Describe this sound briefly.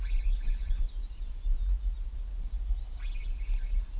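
Wind rumbling on the microphone.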